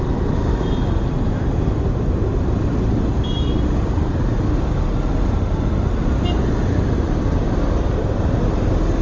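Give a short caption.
Steady city traffic noise heard from a moving motorcycle in a slow jam.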